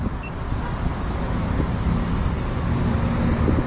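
Road traffic at a town intersection: cars driving and turning through, heard as a steady low rumble, with wind rumbling on the microphone.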